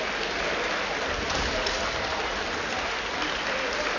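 Spectators applauding steadily in a large hall, with faint distant voices underneath.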